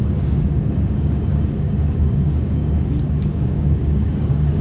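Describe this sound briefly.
Steady low rumble of a ramen-stall kitchen's equipment, with a few light clinks of utensils and bowls scattered through it.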